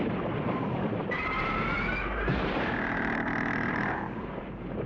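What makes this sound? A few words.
monster roar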